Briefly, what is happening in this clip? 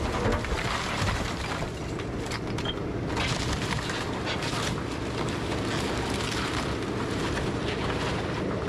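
Takeuchi TB2150 excavator's diesel engine running steadily under hydraulic load as its bucket and thumb tear into a wood-frame house. Repeated cracking, breaking and crashing of timber framing, roofing and debris sound over the engine.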